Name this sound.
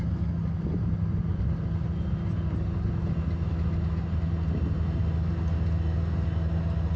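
heavy machinery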